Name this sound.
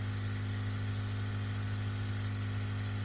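model engine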